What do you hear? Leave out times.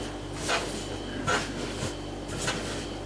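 Soft rustling and a few light brushes and taps as hands roll strips of fresh tagliatelle into a nest on a cloth-covered worktop, over a faint steady hum.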